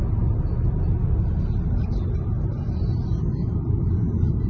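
Steady low rumble of road and engine noise from a car being driven, heard inside the cabin.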